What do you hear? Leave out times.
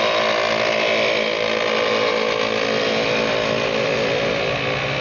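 Twin-cylinder onboard air compressor mounted in the engine bay, running steadily to air the tyres back up after off-roading.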